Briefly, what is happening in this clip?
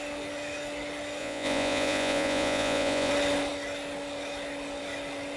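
Electric hand mixer whipping egg and sugar batter for a genoise sponge, its small motor humming steadily.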